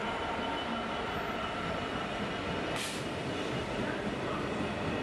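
Freight train of tank-container wagons hauled by a Class 66 diesel locomotive rolling past: a steady loud rumble of wheels on rail, with brief high hissing bursts about three seconds in and again near the end.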